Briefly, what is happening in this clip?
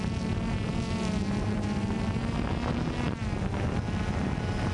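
DJI Phantom 2 quadcopter's motors and propellers buzzing steadily, heard from the camera on the drone itself, their pitch shifting up and down. Wind buffets the microphone throughout.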